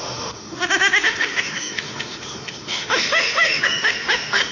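High-pitched giggling laughter in rapid repeated bursts, starting about a second in.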